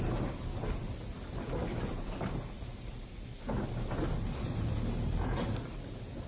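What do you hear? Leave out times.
Heritage electric tram running along the track: a steady low rumble of wheels and running gear, with irregular louder rushes of wind buffeting the microphone.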